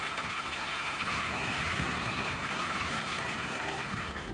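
Plastic toy fire engine pushed by hand along a concrete ledge, its wheels and gearing giving a steady whir that fades near the end.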